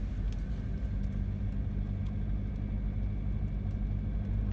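Mazda Miata (NB) 1.8-litre four-cylinder engine running steadily as the car drives, heard from inside the cabin. The car is pulling on a freshly replaced clutch that no longer slips.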